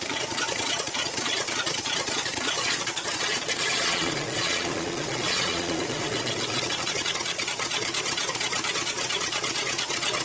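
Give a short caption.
A 305 small-block V8 with a two-barrel carburetor idles loud and raw with no exhaust connected.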